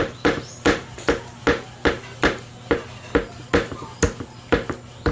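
Chicken breast being flattened by striking it with the bottom of a drinking glass through a plastic sheet on a ceramic plate: a steady run of sharp knocks, about two to three a second.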